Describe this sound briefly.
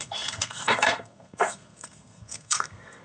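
Rider-Waite tarot cards being handled and shuffled.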